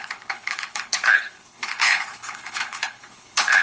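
Typing on a one-handed computer keyboard: quick, irregular plastic key clicks in short runs with brief pauses.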